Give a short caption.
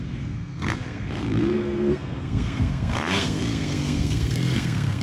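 Dirt bike engine revving up and down as it is ridden around a motocross track, its pitch climbing and dropping again and again through the throttle and gear changes.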